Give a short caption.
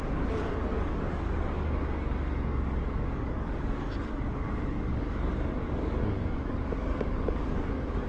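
Honda Africa Twin's parallel-twin engine running at a steady cruise on the move, mixed with a continuous rush of riding noise.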